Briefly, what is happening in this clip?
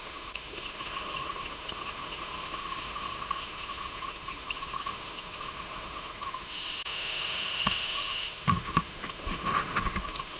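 Scuba regulator breathing heard underwater.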